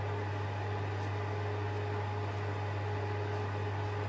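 Bathroom extractor fan running, a steady low hum under an even hiss.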